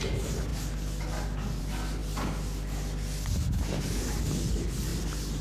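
Chalk writing on a blackboard: a run of short scratching and rubbing strokes, over a steady low electrical hum.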